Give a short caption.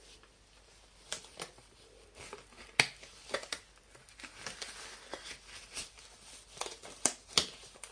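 Thin latex gloves being pulled onto the hands: quiet rubbery crinkling and many small sharp snaps as the latex stretches and lets go.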